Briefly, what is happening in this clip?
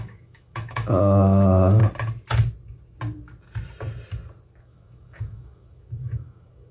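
Irregular clicks and taps of hard model-kit parts being handled and pressed together as an engine-and-gearbox assembly is fitted into a model car's chassis.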